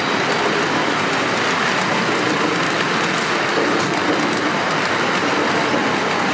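Model freight train rolling steadily along its track, a continuous whir of small wheels on rail and the locomotive's motor.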